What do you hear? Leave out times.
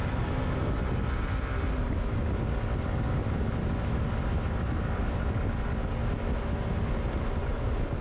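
Yamaha MT15's single-cylinder engine under way.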